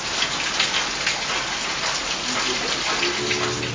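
Steady rain falling: a dense, even hiss of many small drops.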